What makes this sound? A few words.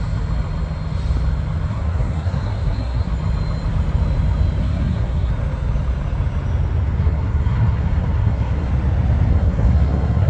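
truck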